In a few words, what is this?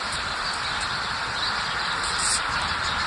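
ambient noise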